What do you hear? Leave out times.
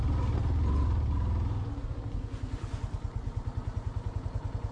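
Motorcycle engine working hard on a rough track, its pitch rising and falling as the throttle is opened and eased off.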